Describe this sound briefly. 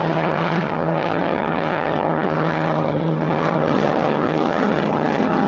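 F-14 Tomcat's twin jet engines at high power as the fighter climbs away after a simulated landing.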